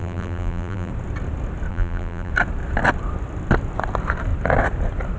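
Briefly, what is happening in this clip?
Hands and a folding shovel scraping and rustling in soil and grass at the edge of a dug hole.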